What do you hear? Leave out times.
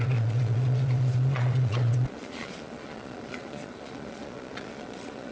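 Scattered light clicks and ticks of metal as a fan clutch is twisted by hand onto the water pump pulley.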